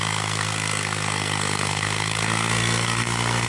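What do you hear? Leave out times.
New Holland 3630 tractor's three-cylinder diesel engine working as it pulls a cultivator through the soil.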